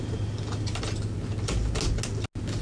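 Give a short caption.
Jigsaw puzzle pieces clicking and tapping as they are picked up, handled and set down on the puzzle board: many quick, irregular small clicks.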